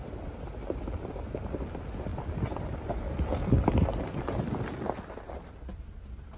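Jeep rolling slowly along a gravel road: tyres crunching and popping loose stones over a low road rumble, loudest around the middle and easing off near the end.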